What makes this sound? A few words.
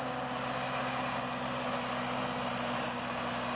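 tractor engine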